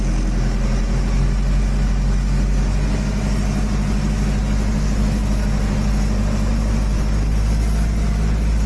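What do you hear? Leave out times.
Ursus 1014 tractor's turbocharged diesel engine running steadily, heard close up from the driver's seat, its note shifting slightly a few times.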